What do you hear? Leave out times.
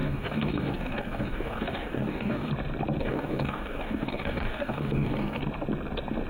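Water running from a bathtub spout into the tub.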